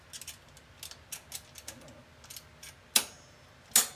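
Small metallic clicks and rattles of a bench clamp being released and an aluminium panel being handled on a drill press table, with two sharp metal clanks about three seconds in, under a second apart.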